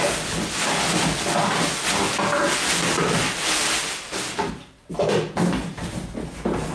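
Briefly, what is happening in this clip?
Packaging being handled while an espresso machine is lifted out of its cardboard box: plastic wrap and foam rustling and scraping.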